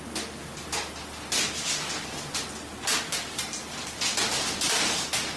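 Irregular clacks and knocks of hard candy and tools being handled on a candy-making work table, a few sharp hits among lighter ticks, over a steady low hum.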